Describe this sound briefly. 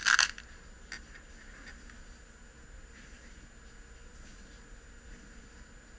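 Glass beads clattering in a plastic bead box as a hand sifts through them.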